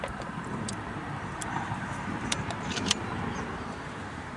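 Screwdriver and small metal parts clicking sharply a few times while a wire terminal screw is backed out on an engine component, over a steady background hum.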